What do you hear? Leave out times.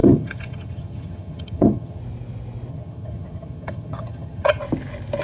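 Metal fuel-pump case and parts of an outboard's fuel pump assembly handled and set down on a wooden workbench.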